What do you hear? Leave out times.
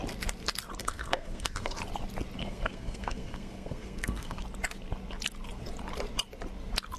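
Close-up eating sounds from someone eating sea snails: chewing and wet mouth smacks, with many sharp clicks throughout.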